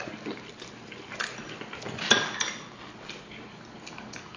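People chewing and crunching crispy toasted quesadillas and crunchwraps, with scattered short crackles as the tortillas are bitten and torn apart. The sharpest crackle comes about two seconds in.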